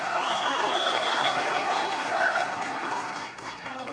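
Audience applauding, with a thin high tone for about a second near the start.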